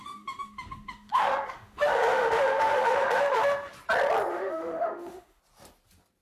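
A dog vocalising loudly: a quick run of short high yips, then long drawn-out howls with a wavering pitch, each lasting a second or more.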